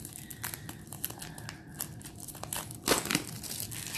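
Clear plastic shrink wrap on a tarot deck box crinkling and crackling in irregular small bursts as it is cut and pulled open by hand, with a louder crackle about three seconds in.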